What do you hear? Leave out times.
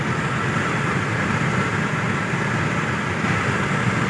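Steady road and engine noise inside a car's cabin while driving.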